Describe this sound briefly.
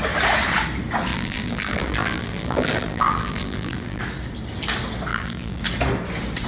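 Footsteps splashing and sloshing through shallow standing water flooding a sealed kitchen floor.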